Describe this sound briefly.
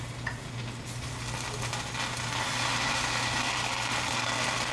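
Margarine sizzling in a hot stovetop sandwich toaster as buttered bread toasts in it, the margarine still cooking off.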